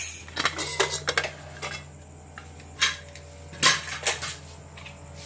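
Metal pressure cooker lid being unlocked and lifted off the pot: a short hiss at the start, then a series of metal clanks and knocks.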